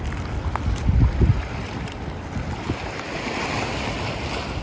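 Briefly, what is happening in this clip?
Wind buffeting the microphone in gusts over the steady rush of the river, with a few faint clicks.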